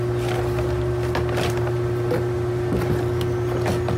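Handling of long freediving fins and their plastic wrapping: scattered rustles, light taps and clicks as the blades and foot pockets are unwrapped, over a steady low hum.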